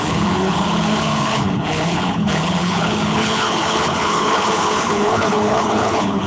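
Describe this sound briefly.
Several demolition-derby cars' engines revving up and down at once, their pitches rising, falling and crossing as the cars drive and ram each other on the dirt arena.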